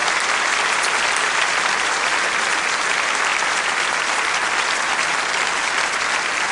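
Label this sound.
applause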